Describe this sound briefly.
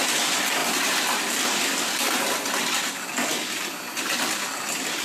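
Several Hot Wheels Sizzlers, small battery-powered electric toy cars, running laps around a plastic oval track: a steady whirring hiss from their motors and wheels, broken by frequent clicks and rattles.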